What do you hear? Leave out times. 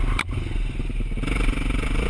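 BMW G450X's single-cylinder four-stroke engine running under way.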